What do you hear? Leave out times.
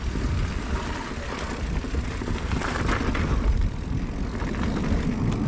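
Mountain bike riding down a dirt trail: a steady low rumble of tyres on the ground and wind on the camera microphone.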